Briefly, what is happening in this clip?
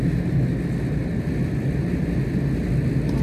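Steady low rumbling noise.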